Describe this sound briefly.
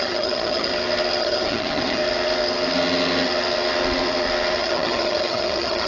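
Small benchtop lathe motor running with a steady whine while a boring bar cuts the plastic webs out of a fan hub, a rough scraping over the hum in two long stretches as the cross-slide is fed in.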